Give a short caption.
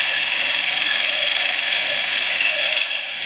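Stone CNC saw's diamond blade cutting through a stone slab with water cooling.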